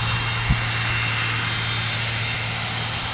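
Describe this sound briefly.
ARTEC F40 self-propelled sprayer's diesel engine running as the machine drives.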